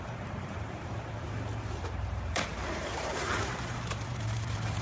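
Skateboard deck and wheels hitting pavement with one sharp clack about halfway through, over a steady low hum.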